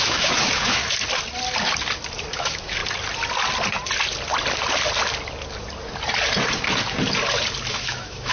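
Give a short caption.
Dog pawing and splashing in the water of a plastic kiddie pool: irregular splashes and sloshing.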